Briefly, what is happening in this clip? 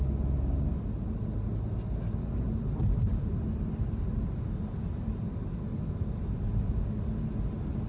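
Car driving in city traffic, heard from inside the cabin: a steady low rumble of engine and tyres on the road.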